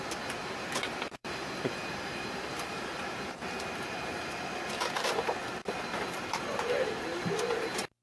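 Steady hiss and hum of the space shuttle Columbia's middeck cabin ventilation fans and equipment, with a few faint clicks and knocks. The sound drops out briefly about a second in, and cuts to complete silence near the end.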